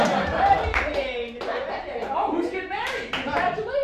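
Audience clapping, with several voices talking and calling out over it.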